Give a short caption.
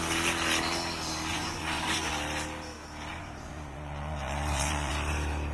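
Toyota Land Cruiser V8 engine running as the truck drives, a steady low drone that swells and eases.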